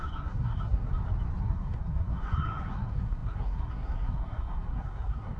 21:03 Berlin, Buch, Moorlinse - pond, wetland ambience
Deutschland